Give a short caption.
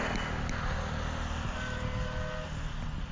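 Steady motor-vehicle engine and road rumble.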